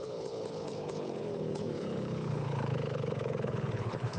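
Honda ATC 250R three-wheeler's two-stroke single-cylinder engine running as the machine rides up. It gets louder as it nears, and its pitch drops as the rider backs off the throttle about halfway through. The owner judges that it runs pretty good but is not jetted properly.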